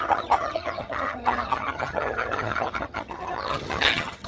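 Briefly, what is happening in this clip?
Domestic chickens clucking and calling.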